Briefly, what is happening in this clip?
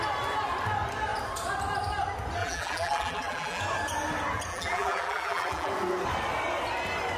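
Live game sound in a gymnasium: a basketball bouncing on the hardwood court as it is dribbled, with spectators' voices echoing through the hall.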